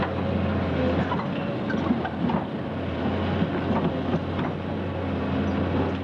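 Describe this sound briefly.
Hydraulic excavator's diesel engine running steadily under load while it tears into the house, with repeated cracks and crashes of breaking timber and falling rubble.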